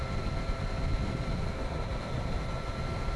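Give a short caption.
Steady wind noise rushing over a rider's microphone, with the drone of a Triumph Street Triple's three-cylinder motorcycle engine running underneath.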